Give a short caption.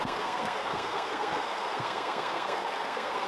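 A small rapid running over rocks into a lake gives a steady rush of water.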